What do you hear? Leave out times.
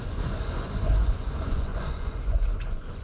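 Wind buffeting the microphone over the rushing water of a breaking wave as a stand-up paddleboard rides it.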